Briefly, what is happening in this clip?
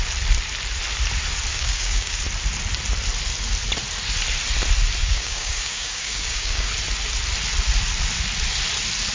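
Pork belly and gochujang-marinated deodeok sizzling steadily in the rendered fat on a cast-iron cauldron-lid griddle, while metal tongs turn and stir the food.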